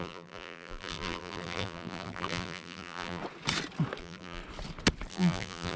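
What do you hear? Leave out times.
Salewa ice axe picks striking into rime ice.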